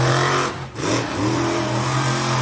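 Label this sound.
monster truck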